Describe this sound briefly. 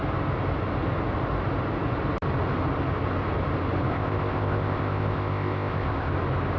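Troy-Bilt Vortex snowthrower running steadily under load as its auger housing bites into a snow drift, the engine hum and the churning snow blending into one even noise.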